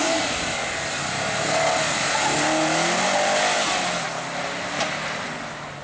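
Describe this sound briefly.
Turbocharged 2.5-litre flat-four from a 2005 Subaru STi, swapped into an Impreza wagon, launching hard and revving up repeatedly, its pitch climbing again and again through the run.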